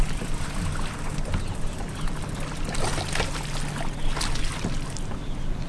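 Water slapping against a small fishing boat's hull, under a steady low hum, as a hooked bass splashes at the surface beside the boat several times between about three and five seconds in.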